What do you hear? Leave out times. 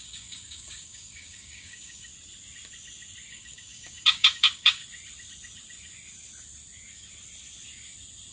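Swamp ambience.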